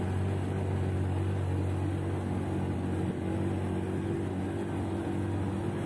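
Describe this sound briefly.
Small motorcycle engine running steadily under load, climbing with a passenger and heard from the pillion seat.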